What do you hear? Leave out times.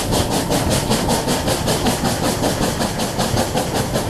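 Steam-hauled train running steadily, heard from aboard: the carriage wheels clatter over the rails with a fast, even rhythm.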